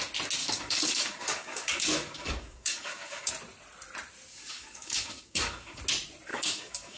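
A dog chasing a fly against a glass door: an irregular run of sharp clicks and taps, with a few brief whimpers.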